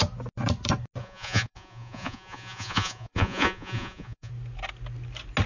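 Long acrylic nails tapping and clicking on plastic gel-polish bottle caps and a nail-curing lamp: a string of sharp separate clicks over a low steady hum, the loudest about three and a half and five and a half seconds in. The sound drops out briefly several times.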